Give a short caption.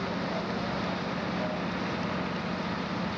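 Fire engines running at the fireground, their engines driving the pumps: a steady drone with a constant hum over a broad rushing noise.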